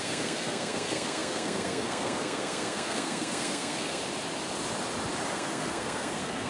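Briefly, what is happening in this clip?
Gentle surf.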